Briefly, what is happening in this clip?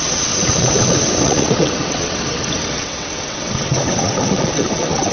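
Scuba breathing through a regulator underwater.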